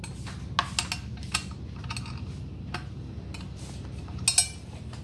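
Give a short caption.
Plastic and metal parts of an angle-grinder chainsaw adapter clicking and knocking as they are fitted together by hand.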